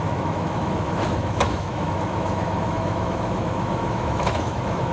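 City bus under way, heard inside the cabin: steady engine and road rumble with a faint steady whine. Two sharp clicks sound, the louder about a second in and the other near the end.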